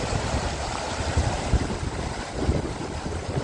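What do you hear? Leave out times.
Steady rushing of water, with irregular low rumbling gusts.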